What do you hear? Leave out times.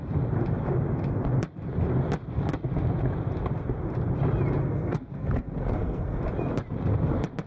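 Fireworks display.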